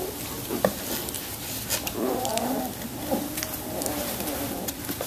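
Samoyed puppies about four weeks old making soft, wavering play growls and grumbles in short spells while wrestling and mouthing each other, with a few faint clicks.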